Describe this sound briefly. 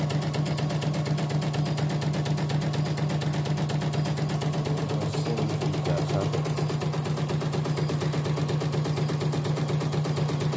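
CNY portable embroidery machine stitching a design at a fast, even rhythm, running steadily as a test run after its mainboard was replaced to cure a blank, unresponsive screen.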